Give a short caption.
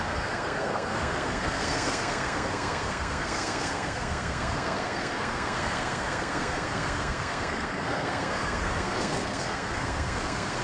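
Steady, loud rushing noise of wind and motor picked up by the onboard camera of a radio-control FPV aircraft in flight.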